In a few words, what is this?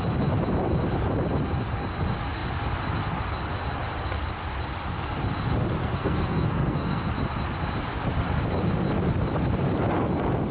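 jet engine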